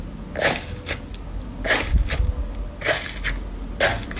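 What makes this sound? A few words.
slime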